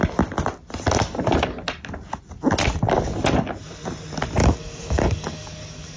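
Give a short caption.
Paper football stickers and album pages handled close to the microphone.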